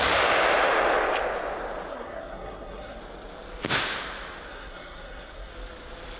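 A 5-inch titanium salute shell of shells fired from a mortar. A sharp launch bang comes first, with a rush that fades over a second or two. About three and a half seconds in there is a single crack as the shell breaks open, and near the end a quick string of loud bangs from the titanium salutes.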